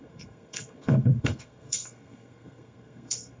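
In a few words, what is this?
mouth sounds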